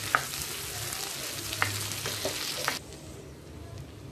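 Ivy gourd pieces frying in hot oil in a metal kadai, a dense sizzle with a few sharp clicks of the spatula against the pan as it is stirred. The sizzle drops abruptly to a much quieter level about three seconds in.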